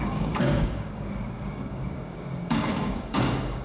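A weight plate being loaded onto the sleeve of a plate-loaded gym machine: a knock about half a second in, then two sharp knocks near the end as the plate goes on.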